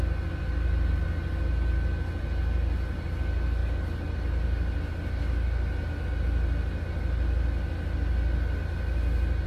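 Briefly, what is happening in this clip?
Steady mechanical hum.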